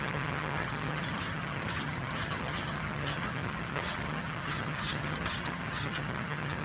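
Light metallic clicks and clinks, about a dozen spaced irregularly, from small metal parts (a bolt and bracket) being handled and fitted by hand. A steady hiss runs behind.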